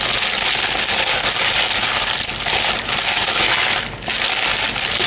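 Plastic-gloved hands tossing seasoned spring cabbage and wild chives in a stainless steel bowl: the gloves crinkle and the leaves rustle, with a brief pause about three and a half seconds in.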